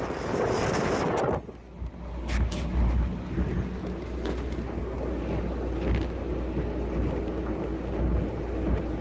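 Wind buffeting the microphone over the noise of an old car driving along, cutting off suddenly about one and a half seconds in. The car's engine and road noise then go on as a steady low drone, with a few short bumps.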